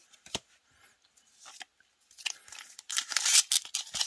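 A few light clicks of trading cards being handled, then the foil wrapper of a Magic: The Gathering booster pack crinkling and tearing as it is ripped open, loudest in the last second and a half.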